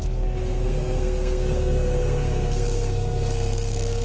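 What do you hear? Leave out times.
Kubota SVL95 track loader's diesel engine working under load, driving a Promac HSM60 drum mulcher with a steady whine as it grinds into the ground.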